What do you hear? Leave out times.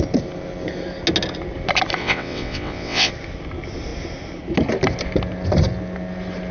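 Scattered knocks and thumps on a bass boat's deck as a freshly landed largemouth bass is handled.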